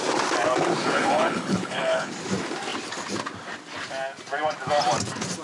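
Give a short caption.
Low, indistinct talk of several people close by, with no clear words, broken by short pauses.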